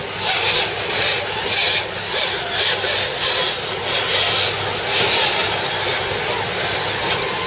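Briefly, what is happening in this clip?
Radio-controlled scale trucks driving through shallow creek water, with splashing and the whir of their small electric motors.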